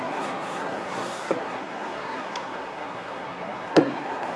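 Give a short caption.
Scattered small clicks and taps of rubber trunk weather stripping and plastic trim being pressed back onto the trunk opening by hand, over a steady background of shop noise.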